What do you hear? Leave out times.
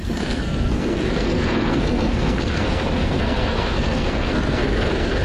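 Rushing wind buffeting the microphone of a mountain bike rider's camera, mixed with the rumble and rattle of the bike rolling down a dirt trail.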